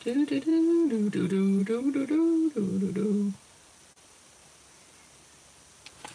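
A woman humming a short tune of a few held notes that step up and down in pitch, for about three seconds.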